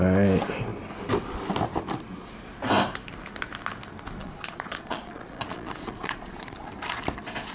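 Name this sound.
card pack wrapper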